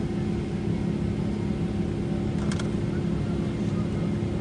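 Boeing 777-300ER jet engines: a steady low rumble with a constant hum that does not rise or fall.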